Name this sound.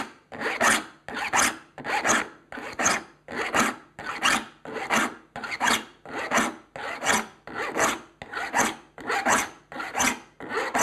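saw file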